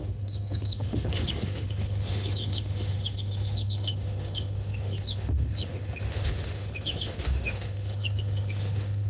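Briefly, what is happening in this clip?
Two-week-old chicks peeping in quick runs of short, falling chirps.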